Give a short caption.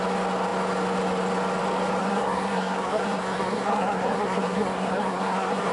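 Kubota ARN460 rice combine's diesel engine and harvesting machinery running steadily under load while cutting rice, heard from inside the cab: a constant loud drone with a steady low hum.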